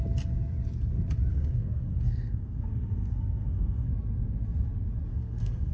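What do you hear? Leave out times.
Car driving slowly, heard from inside the cabin: a steady low rumble of engine and tyres, with a few light clicks scattered through it.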